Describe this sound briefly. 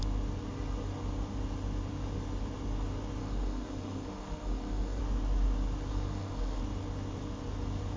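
Steady low hum with a few faint clicks and no speech.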